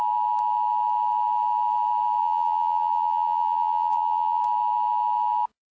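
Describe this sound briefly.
Emergency Alert System header.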